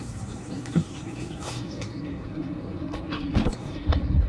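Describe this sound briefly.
A few scattered light clicks and taps.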